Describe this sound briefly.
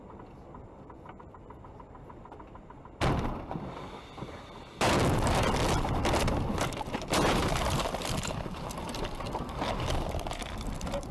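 Car crash recorded by a dashcam inside the car.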